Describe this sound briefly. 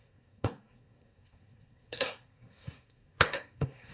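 Hands handling a cardboard box: scattered taps, knocks and scrapes on the box.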